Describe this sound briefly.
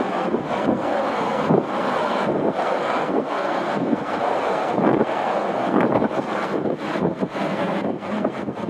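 Steady rush of wind buffeting the microphone and wheels running on the rails, heard from the open-sided viewing carriage of a moving passenger train, with sharp clacks every so often.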